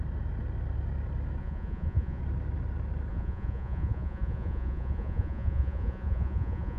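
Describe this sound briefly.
Diesel semi truck engine running steadily at low revs.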